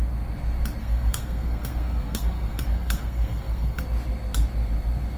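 A string of short, sharp computer-mouse clicks, about one every half second, while a sculpting tool is clicked and dragged across a model, over a low steady hum.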